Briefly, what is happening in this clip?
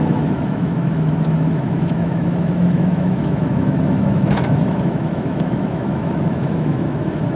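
Cab noise of a 2003 Chevrolet Avalanche Z71 driving on rough pavement: steady road and tyre noise over the 5.3-litre V8's low hum, with a few sharp knocks. The driver takes it that something is really loose underneath the truck.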